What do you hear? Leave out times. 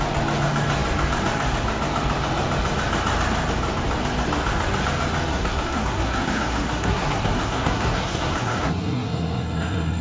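Three-blade ceiling fan running fast and swinging on its downrod: a steady motor hum under a wide rush of air from the blades.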